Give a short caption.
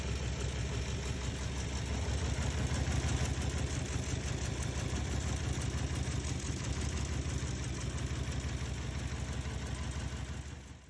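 Turbocharged LS V8 engine running steadily at idle.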